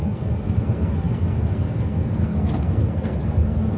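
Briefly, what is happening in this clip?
Steady low road and engine rumble inside a moving car's cabin.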